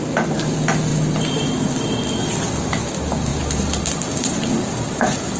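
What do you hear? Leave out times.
Sliced onions and garlic frying in oil in a wok, with a steady sizzle, while a wooden spatula stirs and scrapes them round the pan. The spatula knocks on the wok now and then, giving sharp clicks.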